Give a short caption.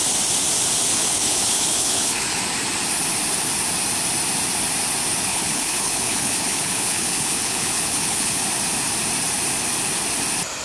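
River water rushing steadily over a low weir.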